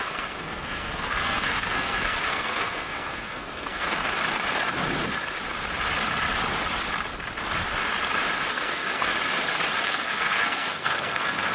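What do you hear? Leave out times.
Skis sliding and scraping over packed snow during a downhill run, with wind buffeting the microphone; the hiss swells and eases with each turn.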